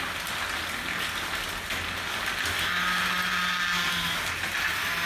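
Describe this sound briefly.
Rear wheel of an e-bike with a NuVinci N360 hub spinning after being turned by hand, a fast fine ticking hiss, during a calibration reset of the Harmony shifter.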